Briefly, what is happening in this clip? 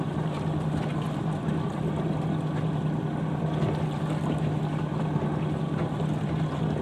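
Motorboat engine running at a steady pitch, a constant low drone that does not change over the whole stretch.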